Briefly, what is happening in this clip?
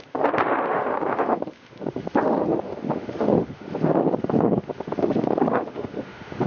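Leafy branches and grass rustling in short, uneven surges, mixed with wind noise.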